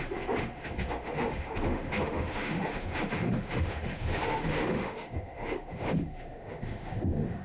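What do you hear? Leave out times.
Two Labrador retrievers play-wrestling.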